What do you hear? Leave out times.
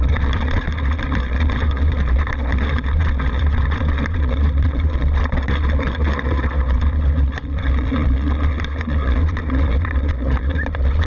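Heavy wind rumble on the microphone over tyres rolling on a dirt trail, with scattered knocks and rattles from a Trek Remedy full-suspension mountain bike descending at speed.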